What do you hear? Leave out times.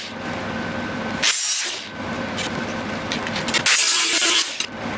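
Aluminium sheet panels being handled and pressed together by hand.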